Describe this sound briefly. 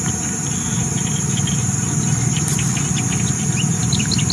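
Steady high-pitched insect chorus, with short bird chirps now and then, over a low steady rumble.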